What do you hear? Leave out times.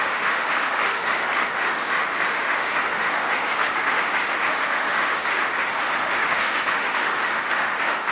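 Audience applauding steadily and without a break, a dense patter of many hands clapping.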